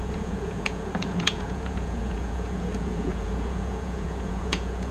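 A few sharp small plastic clicks and taps as the cover panel is handled and fitted onto a pair of Fatshark Dominator V3 FPV goggles, over a steady low hum.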